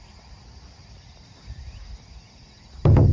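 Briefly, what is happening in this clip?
Crickets and other insects chirring steadily in an open grass field, with a couple of soft low thumps.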